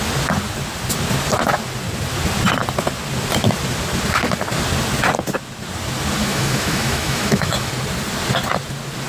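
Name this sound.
knocks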